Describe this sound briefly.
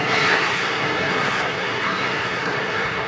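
Outdoor background noise.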